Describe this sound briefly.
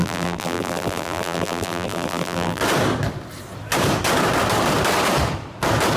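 Strings of firecrackers going off on the ground: a loud, dense, rapid rattle of bangs.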